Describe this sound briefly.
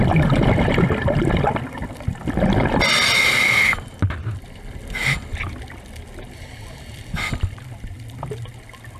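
Scuba diver breathing through a regulator underwater: three long bubbling exhalations, each with a short high hiss of an inhale through the regulator.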